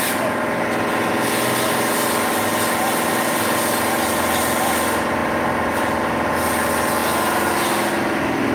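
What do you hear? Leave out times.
A small engine or motor running steadily.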